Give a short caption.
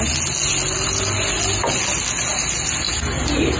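Chopped garlic and ginger sizzling in hot oil in a nonstick pot.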